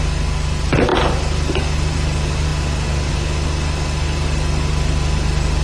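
Short metallic knocks of parts or tools against an MZ engine's aluminium crankcase, one with a lighter tap about a second in and a brief clatter near the end, over a steady low hum.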